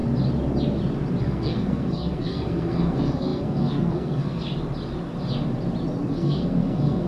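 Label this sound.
birds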